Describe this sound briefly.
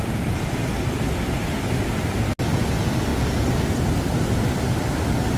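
Small waterfall on a fast mountain stream pouring over boulders into a pool: a loud, steady rush of falling and churning water.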